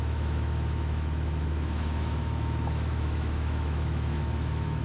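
Dive boat's engines running steadily underway, a loud, even low drone, with the rush of the wake and wind over it.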